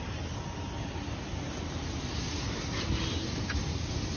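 Pressure washer running and spraying water, a steady loud rushing hiss with a low rumble under it.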